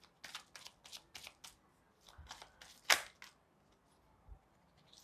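Tarot cards being shuffled by hand: a quick run of short, soft card clicks, then a louder sharp click about two and a half seconds in.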